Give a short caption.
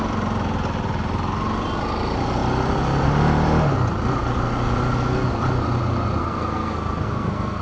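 Motorcycle engine running as the bike is ridden at low speed, its pitch stepping up and down a few times with throttle and gear changes.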